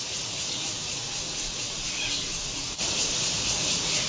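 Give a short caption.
Outdoor ambience: birds chirping now and then over a steady high hiss.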